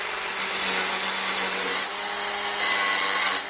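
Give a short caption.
Dremel rotary tool with a cutting disc grinding down the mushroomed head of a rivet on a 415 motorcycle chain, so that the pin can be pushed out. The motor runs with a steady whine while the grinding hiss swells and fades as the disc bites.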